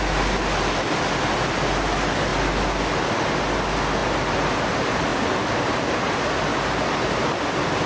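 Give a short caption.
A rocky mountain river rushing and cascading over boulders.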